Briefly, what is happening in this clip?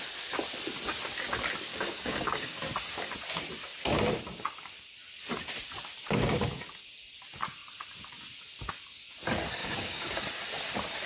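Footsteps walking through forest undergrowth, with leaves and ferns rustling and crackling at each step, and three much louder sharp knocks scattered through it. A faint steady high insect drone sits underneath.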